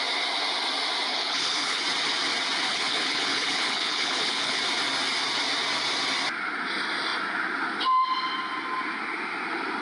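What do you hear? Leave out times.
Loud, steady hiss of steam escaping from A1 Pacific steam locomotive 60163 Tornado, from its cylinder drain cocks and from above the boiler, standing at the platform.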